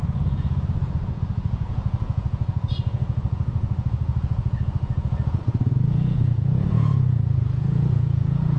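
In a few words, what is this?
motorcycle engine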